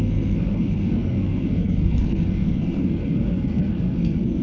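Boeing 737-800 heard from inside the cabin while taxiing after landing: its CFM56-7B engines at idle under a steady low rumble.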